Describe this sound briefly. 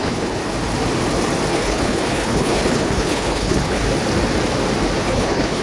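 Cardboard recycling and board-making machinery running, giving a steady rushing noise like flowing water.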